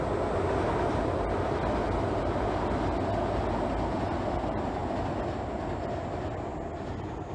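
289 series limited express electric train running over a steel girder railway bridge: a steady, loud rumble of wheels on rails that eases off slightly near the end as the train passes.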